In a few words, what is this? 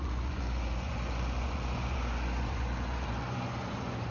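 ice cream truck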